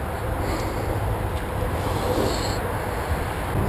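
Steady outdoor background noise: a low, continuous rumble under a faint hiss, with no distinct events.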